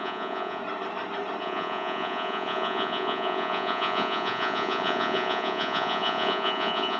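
Toy electric steam locomotive running on its track: a steady whirring rattle of the motor and wheels with a fast even clicking, growing a little louder. A thin high whine comes in near the end.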